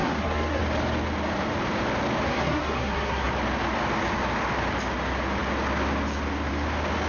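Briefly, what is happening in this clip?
City street traffic at a busy intersection.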